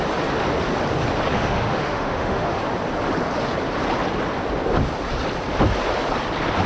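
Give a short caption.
River water rushing steadily over shallow gravel rapids around a moving canoe, with wind on the microphone and a few brief louder moments.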